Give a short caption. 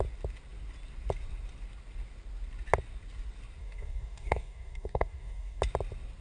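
Mountain bike riding fast down a dirt singletrack, heard through a helmet camera's microphone.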